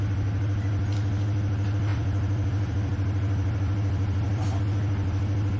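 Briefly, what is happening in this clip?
Diesel multiple unit's engine running under way, heard inside the passenger carriage.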